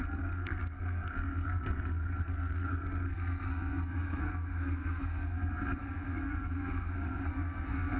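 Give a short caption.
Steady wind rush buffeting a camera microphone, with road noise, while riding at speed along the open road; a heavy low rumble that never lets up.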